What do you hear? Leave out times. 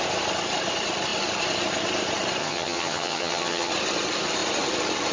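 Steady hiss of compressed air through a gravity-feed spray gun spraying paint, over the steady running of the air compressor that feeds it.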